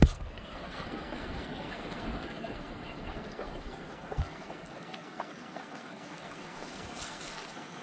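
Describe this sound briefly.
Steady hiss of moving water and wind.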